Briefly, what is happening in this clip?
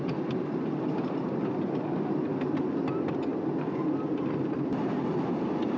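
Miniature ride-on train rolling along its small-gauge track, heard from the carriage: a steady rumble of the wheels on the rails with scattered light clicks.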